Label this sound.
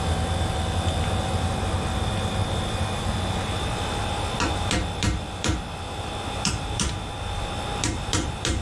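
hammer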